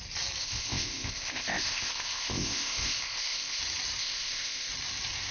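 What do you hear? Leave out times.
Marinated squid strips sizzling in hot oil as they are laid into a pan with metal tongs.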